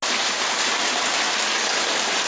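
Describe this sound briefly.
Model freight train running on the layout's track: a faint, steady rattling hiss of wagon wheels on the rails with light clicks.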